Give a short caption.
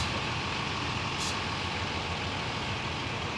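Diesel engines of several school buses running, a steady deep hum from the bus parked alongside, as the buses pull out of the loop.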